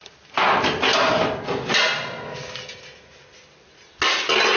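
Sheet-steel repair panels knocking and clattering as they are worked out of the wheel tub. A run of loud metallic knocks with a ringing tail starts about half a second in. Another loud burst comes just after four seconds.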